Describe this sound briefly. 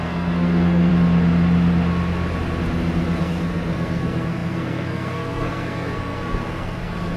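Leaf blower running just outside the window, heard from indoors.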